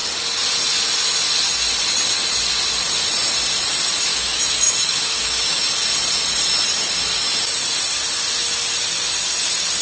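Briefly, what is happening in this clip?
Electric angle grinder running steadily as its cutting disc grinds into a plastered masonry wall, cutting a groove (a wall chase) for a water pipe.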